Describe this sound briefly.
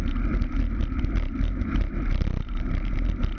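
Steady wind buffeting and road rumble picked up by a camera riding on a moving road bike. It is a deep, unbroken roar that does not change for the whole stretch.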